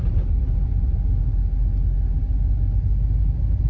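Van driving on a snow-covered road, heard from inside the cab: a steady low engine and road rumble, with a faint steady tone above it.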